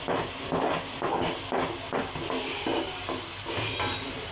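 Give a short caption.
A cooking utensil stirring and scraping freshly added tomatoes into sautéing onions in a hot pan of oil.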